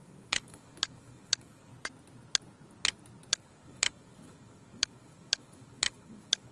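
A clock ticking steadily, with sharp ticks about two a second, a few of them doubled.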